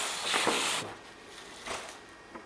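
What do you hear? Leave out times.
Packaging being handled as a small electric grill is unpacked: cardboard and foam sliding and a plastic bag crinkling, in several bursts.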